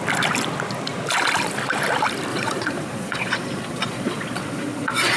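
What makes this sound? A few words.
water splashing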